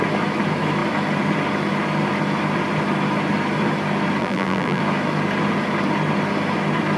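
Hotpoint WML560 front-loading washing machine in its spin after the wash: a steady hum from the motor and turning drum, holding an even speed.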